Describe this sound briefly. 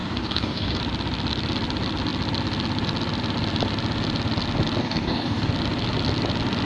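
Motorcycle engine running at cruising speed with heavy wind rush across the bike-mounted microphone.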